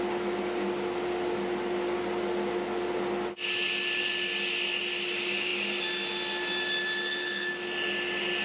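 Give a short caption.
Table saw running with a dado blade fitted, a steady whine with several fixed tones, as it cuts spline slots across the mitred corners of cherry picture frames.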